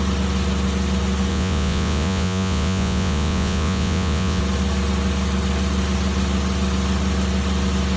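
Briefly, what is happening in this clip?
Foley Belsaw M-14 circle sawmill running under engine power: a steady engine drone with a constant low hum.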